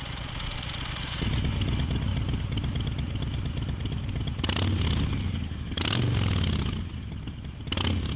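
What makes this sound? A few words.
motorcycle exhaust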